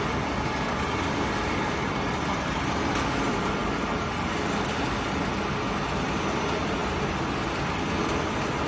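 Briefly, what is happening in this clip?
Continuous carbonization furnace line running: a steady, unbroken machinery noise from its electric drive motors and conveyors.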